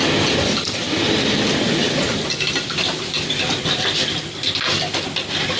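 A raccoon washing dishes in a stainless steel sink: faint, irregular clicks and taps of a bowl and plate knocking against each other and the sink, with slightly louder knocks about half a second in and near four and a half seconds in.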